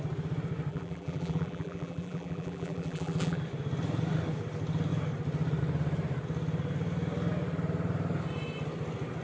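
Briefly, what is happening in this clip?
Road traffic in a busy town street: cars and motorcycles running past, over a steady low engine drone.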